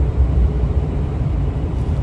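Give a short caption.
Kitchen knife cutting through raw chicken at a wing joint.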